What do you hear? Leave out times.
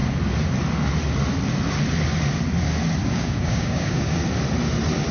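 Several racing ATV engines running hard at once as a pack of quads rides past on a dirt race track.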